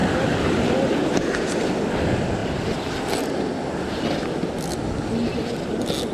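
Wind buffeting the microphone over the steady wash of surf breaking against the rocks.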